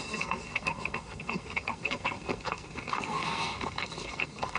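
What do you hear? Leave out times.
A person chewing a bite of fried chicken close to the microphone, with faint, irregular wet mouth clicks throughout.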